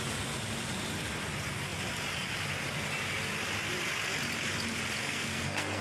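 Steady vehicle noise from inside a truck cab with the window open: the diesel engine running low under a hiss of road and traffic, with a louder rush near the end as traffic passes close alongside.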